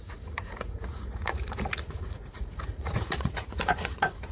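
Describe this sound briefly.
Hard plastic clicks, knocks and rattles as a paper engine air filter is seated in its plastic airbox and the lid is pushed down and its clips snapped shut. The clicks come in three clusters.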